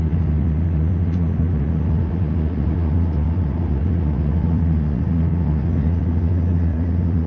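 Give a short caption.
Steady low drone of a Bombardier Dash 8 Q300's turboprop engines and propellers, heard inside the passenger cabin on approach, with a faint higher tone over the hum.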